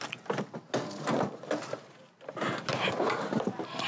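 Motor scooter being manoeuvred by hand, with irregular clicks, rattles and scuffs.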